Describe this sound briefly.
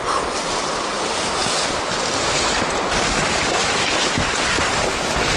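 Someone pushing on foot through dense ferns and brush: leaves and stems rustle and swish against clothing and the camera, with footsteps in the undergrowth.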